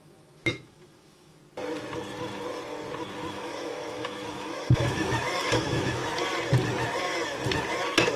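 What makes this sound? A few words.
hand mixer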